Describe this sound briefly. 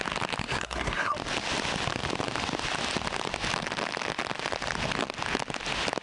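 Heavy tropical-storm rain pouring down and pelting the microphone in strong, gusting wind: a loud, steady, dense rush full of crackles.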